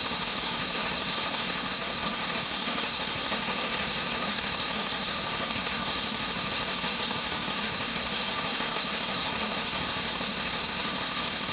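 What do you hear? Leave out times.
2012 Paccar PX-6 inline-six diesel engine idling steadily, with an even, rapid firing pulse.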